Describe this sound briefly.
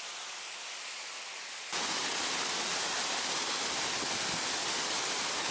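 Steady rushing noise of a waterfall, heard across the valley.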